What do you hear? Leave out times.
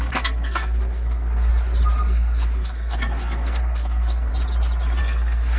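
Scattered small clicks and taps of a knife and gloved hands working the hide of a hung masked palm civet as it is skinned, over a steady low rumble.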